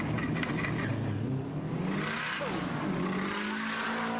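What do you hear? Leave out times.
Turbocharged Subaru Impreza WRX GC8 with a fully built EJ20 flat-four and a GTX3076R turbo, accelerating hard several times, its engine note climbing through the gears with loud turbo and wastegate hiss.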